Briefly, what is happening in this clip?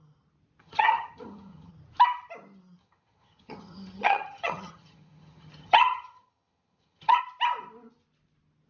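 Shetland sheepdog puppy barking: about fifteen short, sharp barks, many in quick pairs.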